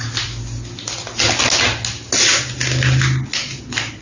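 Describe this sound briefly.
A small paper sachet of flan powder being handled and torn open.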